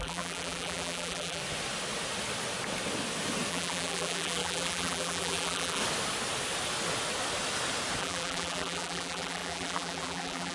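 Waterfall rushing: a steady, even hiss of falling water with no breaks.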